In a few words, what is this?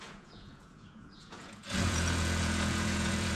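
sewing machine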